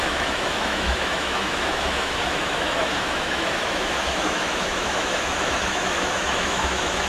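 Steady rush of a forest stream running over rocks.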